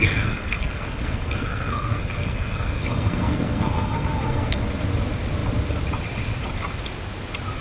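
Water lapping against a small boat's hull under a low steady rumble of wind on the microphone, with a few faint high whistles and small clicks.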